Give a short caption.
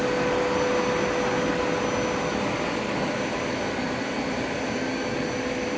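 A steady mechanical drone with a held humming tone.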